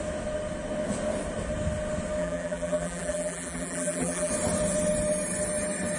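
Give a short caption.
Electric-hauled freight train of tank wagons approaching and passing close.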